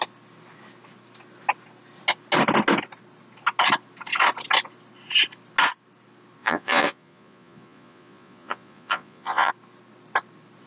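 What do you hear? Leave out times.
Makeup products and containers being handled and put away: irregular small clicks, knocks and clatters.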